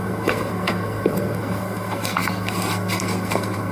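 Scattered light clicks and taps of a hand handling the plastic headlight bulb connector and rubber boot at the back of a headlight housing, a few sharp ticks spread over the seconds, over a steady low hum.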